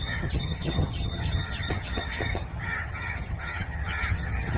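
Birds calling: short harsh calls repeating throughout, with a quick run of sharp high chirps, about three a second, in the first half. A steady low rumble runs underneath.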